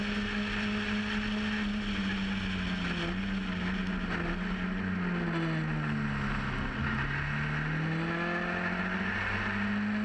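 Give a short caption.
Onboard sound of a Formula Ford 1600 single-seater's 1.6-litre Ford four-cylinder engine running hard at racing speed, with wind rushing past the open cockpit.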